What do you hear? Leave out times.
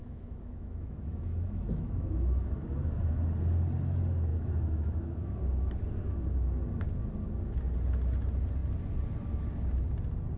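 Mitsubishi Fuso Aerostar city bus's inline-six diesel idling steadily while the bus is stopped.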